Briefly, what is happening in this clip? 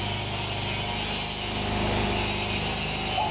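Engine of an LP-gas-powered mold change cart running, its low hum swelling and easing as the cart drives and works its hydraulics, with a steady high whine over it.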